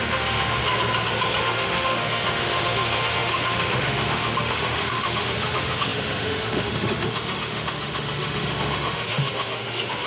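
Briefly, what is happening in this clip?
Diesel dump truck engine running.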